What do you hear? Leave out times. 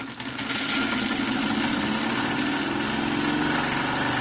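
Wilesco toy spindle press running, belt-driven from a model steam engine.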